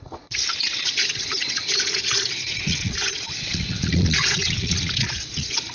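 Water from a tap running over a fish fillet rinsed by hand and splashing into a bowl of water below. The water comes on suddenly about half a second in.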